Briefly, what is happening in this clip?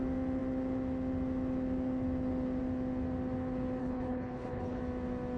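Kawasaki Z900's inline-four engine through an Akrapovic carbon full exhaust system, on the move. Its pitch climbs under acceleration.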